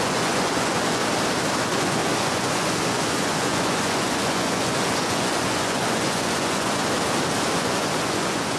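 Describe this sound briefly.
The Breitach river's whitewater rushing through a narrow rock gorge.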